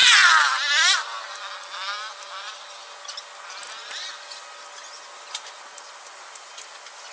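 A flying insect buzzing close by, its pitch swooping up and down as it passes. The buzz is loudest in the first second and fades out after about a second and a half, leaving only faint ticks.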